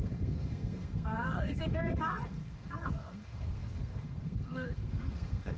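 Wind buffeting the microphone in a steady low rumble. A few short voices come through about a second in and again near the end.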